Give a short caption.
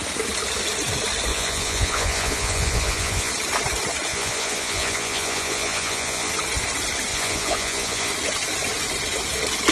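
Shallow stream water trickling steadily.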